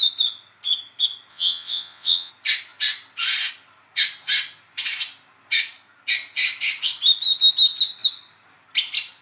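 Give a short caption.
Juvenile brown-throated sunbird (wiceh trotol, kolibri kelapa) calling in its fast ngeriwik chatter: bursts of rapid sharp chips broken by short warbled trills, phrase after phrase with brief pauses between.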